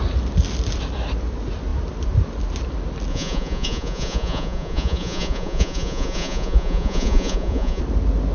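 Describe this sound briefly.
Horsehair crackling and hissing in short, scattered bursts as it is pressed with metal tweezers onto a hot raku-fired pot and burns onto the surface, over a steady low rumble.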